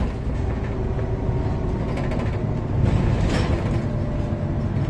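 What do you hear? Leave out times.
Scania CN230UB single-deck bus heard from inside the saloon while driving: a low engine rumble that pulls harder for a stretch, with a whine that slowly rises and falls as the speed changes.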